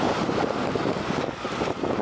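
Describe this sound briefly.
Moving city bus heard from inside: steady road and engine noise.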